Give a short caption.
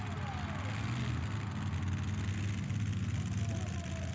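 Monster truck engines running loudly on the arena floor.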